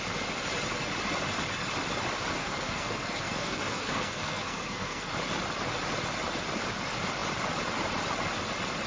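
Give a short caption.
Steady helicopter cabin noise.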